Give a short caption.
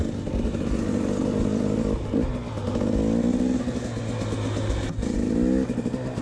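KTM 300 two-stroke dirt bike engine running under way, its revs rising and falling again and again as the throttle is worked.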